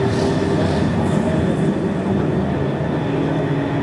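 Streetcar running along its rails, heard from inside the car: a steady motor hum with wheel-on-rail rumble, and a few brief high hisses in the first two seconds.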